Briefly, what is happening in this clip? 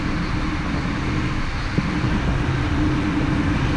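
SBB Interregio passenger train running at speed, heard from inside the carriage.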